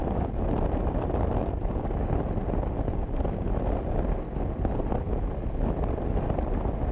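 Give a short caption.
Motorcycle riding at highway speed: a steady rush of wind buffeting the microphone, with the engine and tyre noise blended underneath.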